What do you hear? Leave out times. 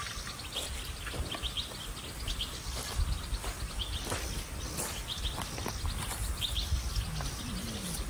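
Birds calling in short, quick repeated trills.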